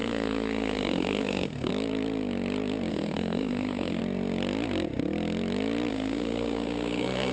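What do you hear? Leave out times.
Dirt bike engine pulling under load up a steep hill, its pitch rising and falling with the throttle.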